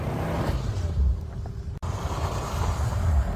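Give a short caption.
Volvo XC70 D4 AWD's five-cylinder diesel engine revving up and down as the car drives and drifts through deep snow.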